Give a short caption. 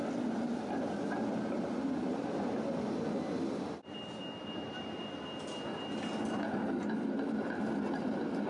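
Trams running on street track.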